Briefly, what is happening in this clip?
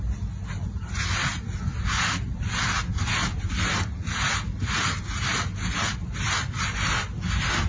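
Hands folding and shaping pizza dough into a ball on a floured wooden board.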